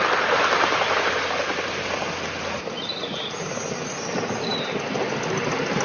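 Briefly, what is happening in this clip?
A gauge 1 live-steam model of a North Eastern Railway R1 4-4-0 locomotive running with its coaches on the track: a steady rushing rattle of wheels on rail and exhaust steam.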